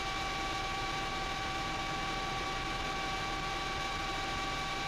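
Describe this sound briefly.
Aircraft engines heard from inside the cabin as the plane moves along the runway: a loud, steady drone with several high whining tones held at constant pitch.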